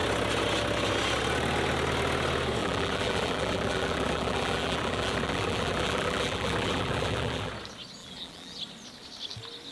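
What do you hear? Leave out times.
A vehicle engine running steadily at an even speed.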